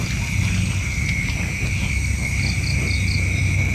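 Steady high-pitched insect chorus, one constant drone, with four short high chirps just after the middle and a low rumble underneath.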